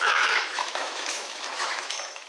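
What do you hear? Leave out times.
Plastic ball-pit balls clattering and rattling against each other and a plastic dog bed as a Czechoslovakian wolfdog puppy rummages through them.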